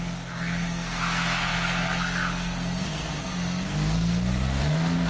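A small hatchback's engine idles steadily, then revs up and down and gets louder from about three and a half seconds in.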